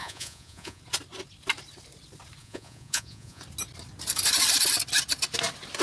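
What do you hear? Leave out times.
Hacksaw cutting through a steel wire set in concrete: rasping back-and-forth strokes in three spells, with pauses between them.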